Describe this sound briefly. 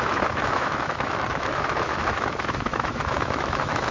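Motorcycle riding along a paved road, heard from the rider's seat as a steady rush of wind and road noise with the engine underneath.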